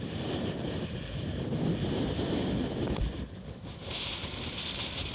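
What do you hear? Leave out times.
Wind buffeting the microphone over water rushing and splashing along a Laser Radial dinghy's hull as it sails through chop.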